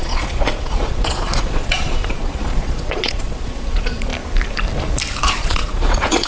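Close-miked chewing and biting of flaky baked pastry, a run of soft crackly, crunchy mouth sounds with a short lull around the middle.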